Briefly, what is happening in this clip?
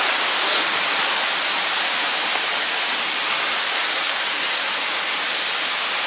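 Mountain stream water rushing and splashing over a small waterfall among rocks, a steady rushing sound.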